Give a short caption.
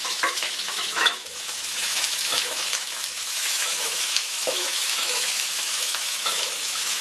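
Sliced onions and curry leaves sizzling in hot oil in a wok, with repeated scrapes and clinks of a spatula against the pan as they are stirred.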